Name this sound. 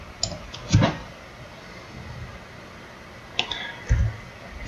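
computer mouse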